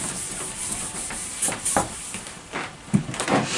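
Whiteboard eraser wiping a dry-erase board clean in a series of short scrubbing strokes.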